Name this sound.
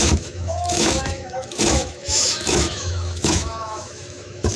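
knife chopping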